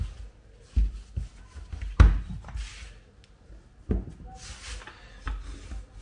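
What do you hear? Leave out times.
Kitchen handling sounds from dough and utensils being worked on a counter: a string of irregular soft knocks.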